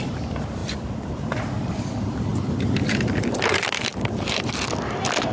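Steady low background rumble with the rustle of a phone being handled, and a few brief knocks and scrapes about three and a half and five seconds in.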